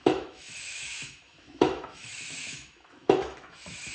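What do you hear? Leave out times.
Hand-pumped Mityvac fluid extractor being worked: a run of airy hissing strokes, each starting with a sharp clack of the plunger. There are two strokes, a pause.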